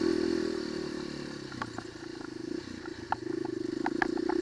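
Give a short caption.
Single-cylinder four-stroke enduro motorcycle engine running steadily under throttle on a rough, rocky dirt track.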